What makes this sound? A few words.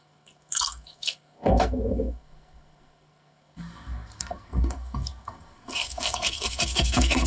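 pouring water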